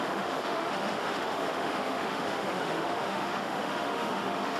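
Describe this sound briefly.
Loud, steady clatter of crushed ore pouring off a conveyor belt's head pulley amid running ore-processing machinery.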